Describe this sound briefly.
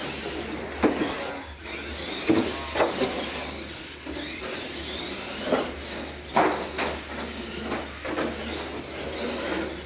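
Radio-controlled monster trucks racing: their motors whine and change pitch as they speed up and slow down, with repeated sharp knocks and clatters as the trucks hit the ramps and the floor.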